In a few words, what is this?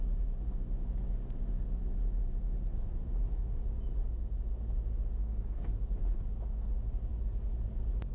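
car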